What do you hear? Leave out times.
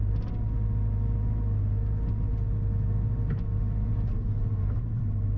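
Bobcat E42 mini excavator's diesel engine running steadily under hydraulic load, heard from inside the cab, as the arm and bucket work through brush.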